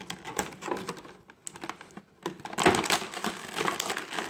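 Clear plastic blister packaging crinkling and crackling under the hands, a run of crackles, a brief lull in the middle, then denser, louder crackling from about two and a half seconds in.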